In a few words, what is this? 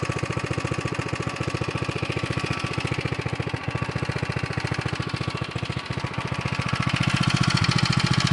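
mini bike engine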